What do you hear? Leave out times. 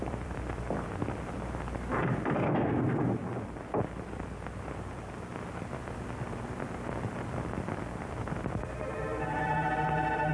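Steady low hum and faint scattered crackle of an old film soundtrack.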